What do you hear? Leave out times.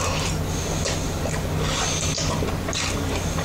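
A person eating from a bowl close to the microphone: chewing, with irregular short clicks of a spoon against the bowl, over a steady low hum.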